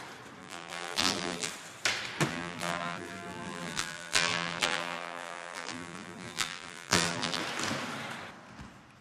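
Skateboard wheels rolling on a skatepark floor, broken by several sharp clacks and thuds of the board popping and landing, which echo in a large hall.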